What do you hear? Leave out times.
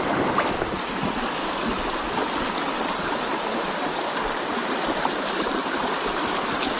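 Shallow, low-running creek flowing over rocks: a steady rush of water, with a few faint clicks.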